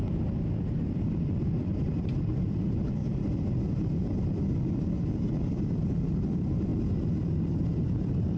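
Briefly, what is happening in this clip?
Steady low rumble of a Boeing 777's jet engines and airflow, heard from inside the passenger cabin.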